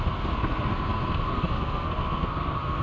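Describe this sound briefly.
Honda CRF250 dirt bike's single-cylinder four-stroke engine running steadily while riding. The revs climb through the gears a few times.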